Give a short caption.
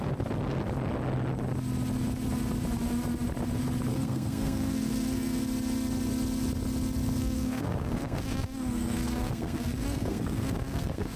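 Multirotor drone's motors and propellers running with a steady hum, heard close from the drone's own camera.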